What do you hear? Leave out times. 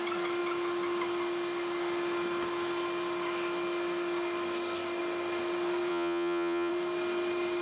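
Vacuum cleaner running steadily, its hose held at the cut of a CNC milling machine, together with the machine's router spindle giving a steady high whine as it mills balsa and plywood.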